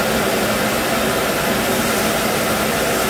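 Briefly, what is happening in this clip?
Vacuum cleaner running steadily through a long hose: an even rush of air with a steady motor tone under it.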